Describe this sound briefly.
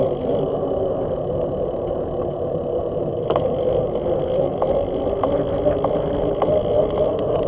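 Bicycle rolling along a paved path, heard from a bike-mounted camera: a steady hum from tyres and drivetrain with scattered sharp clicks.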